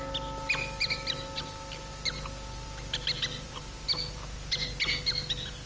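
Scattered short, high squeaks and chirps in small clusters, over the fading ring of a bell-like tone that dies away about three and a half seconds in.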